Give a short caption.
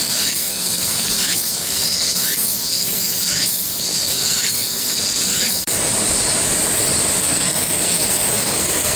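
A loud outdoor chorus of insects.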